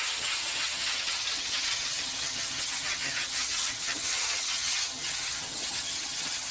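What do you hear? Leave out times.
High-pressure water jet from a pressure washer lance blasting dried mud off a truck's fuel tank and chassis: a steady, loud hiss of spray.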